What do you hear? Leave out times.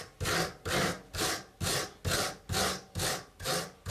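Brass wire brush scrubbing rust off the steel frame of an antique Bulldog revolver in a vise.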